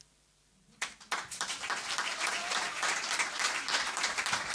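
A short hush, then an audience bursts into applause about a second in, many hands clapping and building quickly into steady applause.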